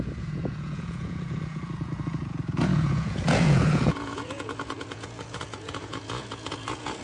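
Dirt bike engine running steadily, then revving up loudly about two and a half seconds in as the bike passes close. After a sudden change, a motorcycle engine runs more quietly with a steady, even beat.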